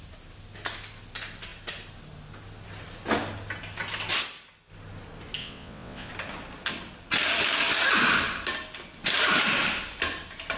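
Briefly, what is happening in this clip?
Ratchet wrench working the bell housing bolts off a Nissan RE4R01A automatic transmission.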